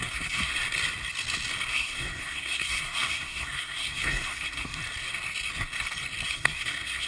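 Cross-country skis sliding and scraping over snow, a steady hiss, with irregular low thumps and a sharp click near the end.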